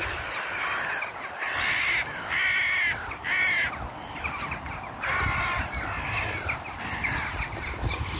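Crows cawing: four harsh caws about one and a half to five and a half seconds in, followed by fainter, quicker bird calls.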